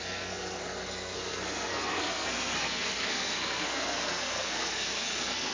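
Coast Guard aircraft flying low overhead: its engine noise swells over the first couple of seconds, then holds steady and loud.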